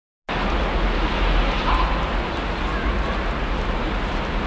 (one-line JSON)
{"title": "Favoriten, Wien, Österreich - noon chime", "date": "2013-03-27 12:00:00", "description": "chimes at noon, ambience noise, dogs, birds, traffic. recorded in 6th floor, recorder pointing to the church. - recorded with a zoom Q3", "latitude": "48.18", "longitude": "16.38", "altitude": "209", "timezone": "Europe/Vienna"}